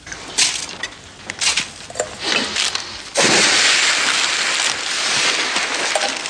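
Light clicks and taps of china being handled, then a steady rushing hiss through the second half that dips briefly and swells again near the end.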